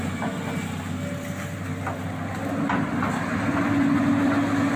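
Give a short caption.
Sany crawler excavator's diesel engine running steadily under load while it digs mud out of a shallow trench.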